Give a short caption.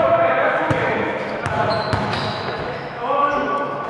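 Basketballs bouncing on a gym floor, repeated thuds that echo around a large hall, with players' voices and chatter.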